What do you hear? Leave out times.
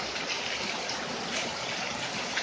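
Steady rain falling on paving and roofs, splashing into puddles on the lane.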